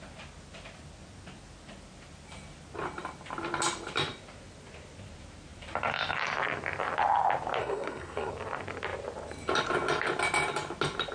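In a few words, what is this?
marble run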